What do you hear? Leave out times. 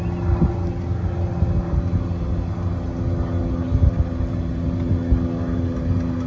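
Golf cart running as it drives, a steady motor hum over road rumble.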